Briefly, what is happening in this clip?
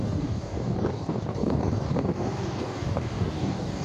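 Motorcycle engine running at road speed with a steady low hum, mixed with wind rushing over the microphone.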